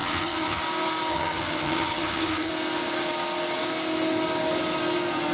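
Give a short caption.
XTURISMO hoverbike's propellers running as it hovers.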